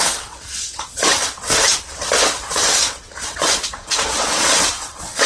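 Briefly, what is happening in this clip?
A thin metal trowel scraping and stirring a gritty cement-and-gravel mix in a plastic basin.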